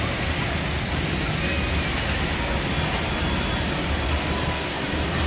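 Steady low rumble of wind on the microphone in an open sky ride gondola moving along its cable, with no distinct knocks or clanks.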